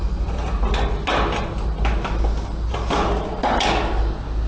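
A Colorbond steel gutter end cap being handled and pushed onto the end of a steel gutter: light metal scraping and clicking, with two sharper contacts about a second in and again about two and a half seconds later, over a low steady hum.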